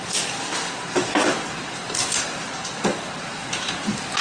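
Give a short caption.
Books, a magazine and small items being taken off a wall shelf and stacked in the hands: a string of light knocks and taps.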